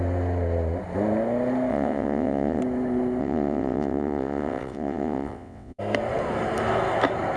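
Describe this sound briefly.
Lada Niva engines revving through mud, pitch rising and falling as the drivers work the throttle.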